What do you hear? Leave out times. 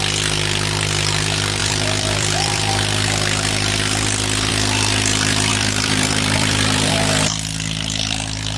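Farmtrac 60 tractor's diesel engine working under load as it drags a harrow through loose soil, a steady drone that grows gradually louder.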